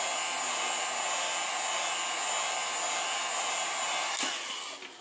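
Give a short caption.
Heat gun blowing steadily on the phone's glass to soften the adhesive so the glass can be prised off.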